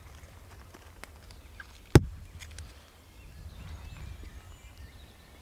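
Small kindling fire crackling faintly, with one loud, sharp snap of wood about one and a half seconds in, over a low steady rumble.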